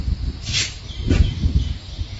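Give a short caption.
Outdoor ambience.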